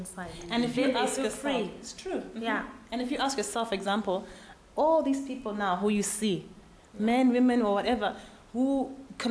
VHS, Hamm, Germany - I want to do something....
Khanyie picks up... raises question... how can we come together and support each other...
5 July 2014, ~13:00